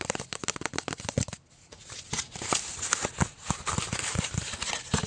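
Fingers tapping and scratching on cardboard packaging inserts, a quick, dense run of dry clicks and scrapes with a short pause about a second in.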